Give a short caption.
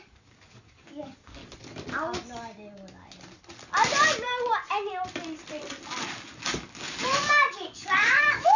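Young children's high-pitched voices.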